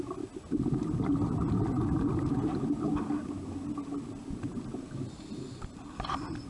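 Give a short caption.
Scuba diver's regulator breathing underwater.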